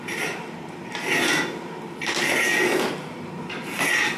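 Four short scraping strokes across a painted wooden panel as it is marked out with a pencil and straightedge, about a second apart.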